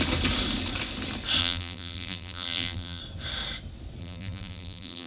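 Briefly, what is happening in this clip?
Film soundtrack of floodwater rushing over barricades, a dense wash of water noise with heavy deep bass.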